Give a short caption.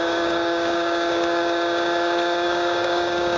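Motorbike riding along a road.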